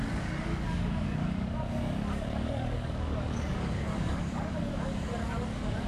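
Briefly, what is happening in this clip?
Steady low rumble of a nearby motor vehicle engine running, with street voices in the background.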